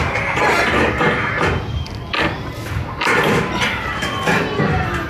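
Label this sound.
rooster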